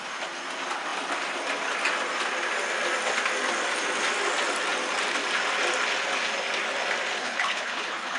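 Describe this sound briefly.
Model train running along the track: a steady rolling rush of wheels on rails with a few faint clicks.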